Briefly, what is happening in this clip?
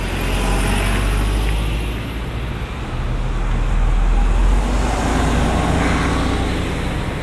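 City street traffic: engines and tyres going by.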